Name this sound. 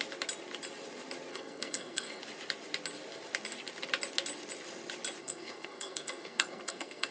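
spoon and pot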